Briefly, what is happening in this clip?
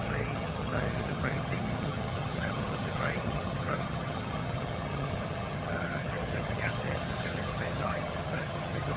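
Combine harvester cutting wheat, its engine giving a steady low drone under a constant rushing noise, with faint short chirps scattered through.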